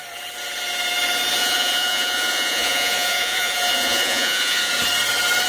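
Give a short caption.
Electric rotary polisher with a foam pad running against a black enamel stove top, a steady motor whine as it buffs off baked-on buildup.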